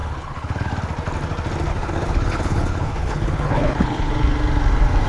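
Motorcycle engine running as the bike is ridden, growing a little louder toward the end.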